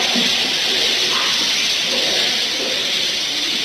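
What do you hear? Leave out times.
A steady hiss of background noise, broken by a few short louder sounds.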